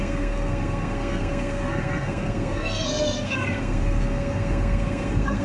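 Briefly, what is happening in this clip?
Outdoor background sound: a steady hum.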